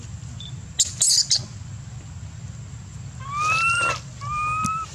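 Baby macaque crying with two clear whimpering coos, the first longer and rising, the second shorter and level: an infant's call for its mother. A brief scratchy rustle comes about a second in.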